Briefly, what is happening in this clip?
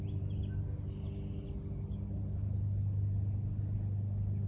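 Scattered light clicks and rattles of plastic washer hose and trim clips being handled at a car's cowl panel, over a steady low hum.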